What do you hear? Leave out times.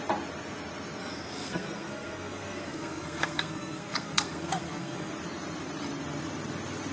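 Lathe running steadily during the rebore of a motorcycle cylinder.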